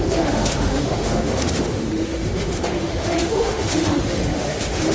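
A plastic 7x7x7 speedcube being turned rapidly by hand: a quick, irregular run of clicks and rattles from the layers snapping into place, over a low background murmur.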